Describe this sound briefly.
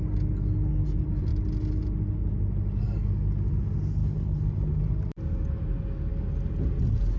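Car driving, heard from inside the cabin: a steady low rumble of tyres and engine.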